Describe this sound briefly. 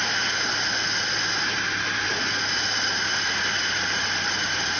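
Motorcycle engine running at road speed under steady wind rush.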